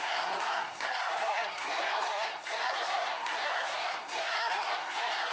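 A large audience of young people shouting together in a rhythmic chant, the many voices swelling about once a second.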